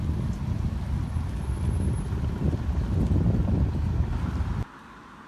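City bus driving away, heard under heavy wind buffeting on the microphone as a loud, low rumble. About four and a half seconds in it cuts off abruptly to a faint, steady hiss.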